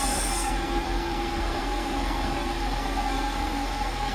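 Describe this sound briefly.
Two British Rail Class 37 diesel locomotives with English Electric engines running light towards the listener.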